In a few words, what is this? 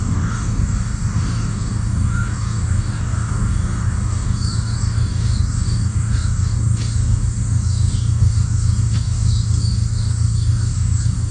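birds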